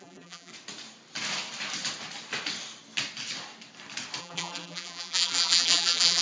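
Scuffling on a hardwood floor as a boxer puppy pounces on a dust mop: the puppy's claws scrabble and the mop head swishes and scrapes across the boards. It starts about a second in and is busiest in a rapid run of scratchy clicks near the end.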